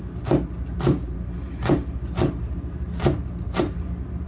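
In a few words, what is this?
knife chopping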